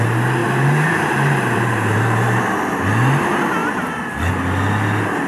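Off-road 4x4's engine revving repeatedly under load, its pitch climbing and dropping back about four times.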